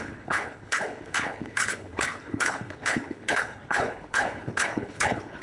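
Swords clashing blade on blade in a steady rhythm, about fifteen sharp metallic strikes at roughly two and a half a second, each with a short ring.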